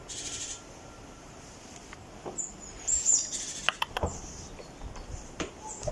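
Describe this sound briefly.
A kitten meowing repeatedly.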